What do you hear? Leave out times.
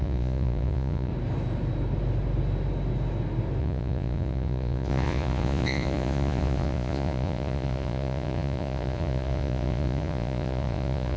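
Interior of a C751A metro car standing at a platform: the steady hum and rumble of the train's onboard equipment.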